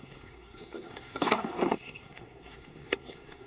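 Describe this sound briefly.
Cardboard shipping box being torn open by hand.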